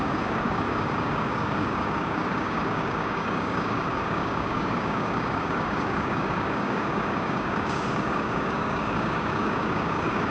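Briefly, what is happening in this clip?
Diesel engines of heavy fire trucks running in the street.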